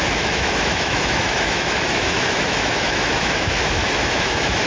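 Steady outdoor rushing noise with irregular low rumbles of wind buffeting the microphone.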